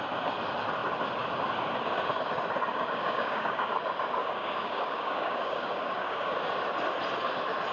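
Intermodal freight cars of a Florida East Coast Railway train rolling past close by: a loud, steady rush of wheels on rail with no break.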